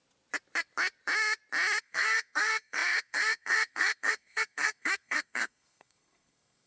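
A rapid series of about eighteen loud duck quacks, about four a second, starting about half a second in and stopping about a second before the end.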